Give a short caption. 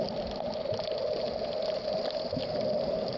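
Underwater ambience picked up by a submerged camera while snorkeling: a steady, muffled rush of water with a constant hum in it and faint scattered clicks and crackles.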